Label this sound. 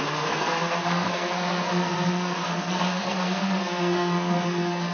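orbital sander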